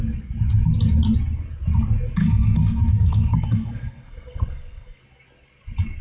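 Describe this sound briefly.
Typing on a computer keyboard.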